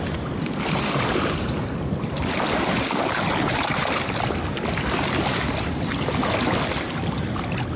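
Water rushing and lapping at the edge of a concrete ramp, with wind on the microphone. Louder splashing and scuffing swells about half a second in and again from about two to four seconds in, as a fish is lifted from the shallows.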